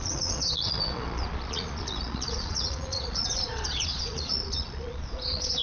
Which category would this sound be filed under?
Soundscapes > Urban